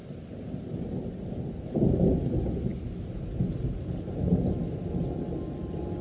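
Heavy rain with a low, muffled rumble that swells about two seconds in.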